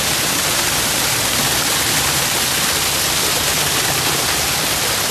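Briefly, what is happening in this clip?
Man-made waterfall.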